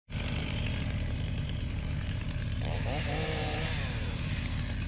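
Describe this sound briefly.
Snowmobile engine running at speed, heard from the rider's seat: a steady drone whose pitch steps up and down as the throttle changes.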